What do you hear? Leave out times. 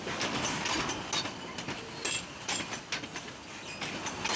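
Narrow-gauge wooden passenger carriages propelled slowly by the NA-class steam locomotive 7A, their wheels clacking and clanking over the points and rail joints in an uneven run of knocks.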